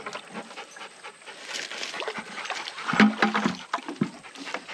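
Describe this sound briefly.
A dog panting while it wades in the creek water, over scattered clicks and rustles, with a short low-pitched sound.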